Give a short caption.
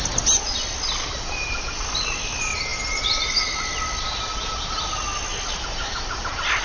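Several songbirds calling and singing at once: a busy mix of chirps, rapid trills and short whistles.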